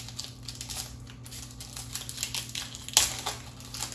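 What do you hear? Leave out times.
Foil booster-pack wrapper crinkling and tearing as it is pulled open by hand.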